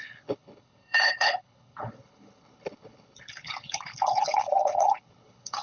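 Mead being poured from a glass wine bottle into a drinking glass, gurgling, starting about three seconds in; before it, two quick ringing clinks of glass about a second in.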